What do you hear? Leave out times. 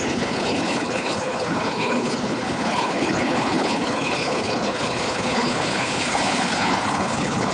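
CSX intermodal freight train of double-stack container and trailer cars rolling past: a steady clatter and rumble of wheels over the rails.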